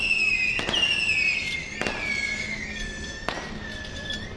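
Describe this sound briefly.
Firecrackers popping irregularly.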